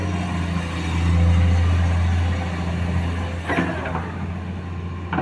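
Komatsu PC210 hydraulic excavator's diesel engine running under working load, a steady low drone that swells for about a second as the machine swings its arm. About three and a half seconds in there is a short clatter of rock and steel, and near the end a sharper, louder knock.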